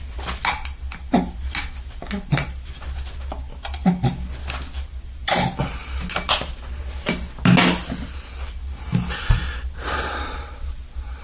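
Handling a plastic body-wash bottle and a glass tumbler while squeezing the wash into the glass: a scatter of light clicks and taps, with a couple of sharper knocks past the middle.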